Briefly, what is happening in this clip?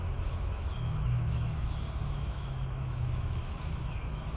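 Steady, unbroken high-pitched drone of forest insects over a low rumble, with faint short chirps here and there.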